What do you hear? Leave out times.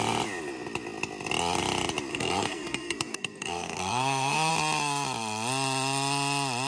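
Large two-stroke chainsaw cutting a fir stump.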